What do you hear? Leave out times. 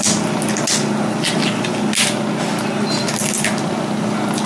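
Raw tiger prawn shell crackling and snapping in short, sharp clicks as it is peeled off by hand, with faint wet squishing, over a steady low hum.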